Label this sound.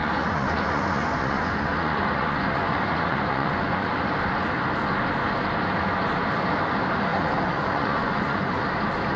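car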